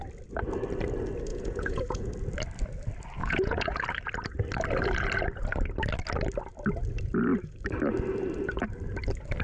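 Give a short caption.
Seawater sloshing and gurgling around a camera at or under the surface, with irregular splashes, bubbling and small clicks and knocks coming and going.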